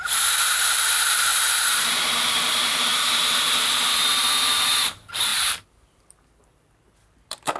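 Cordless drill running steadily for about five seconds as it bores a hole up into a soffit, then stopping, with a short second burst just after. Two short clicks follow near the end.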